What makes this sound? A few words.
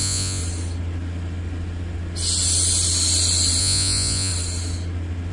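shushing voice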